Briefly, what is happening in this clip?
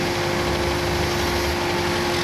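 Kubota M8200's four-cylinder diesel engine running steadily while the front loader's bucket is lowered and curled and the tractor moves off, with a steady tone that drops out and returns a couple of times.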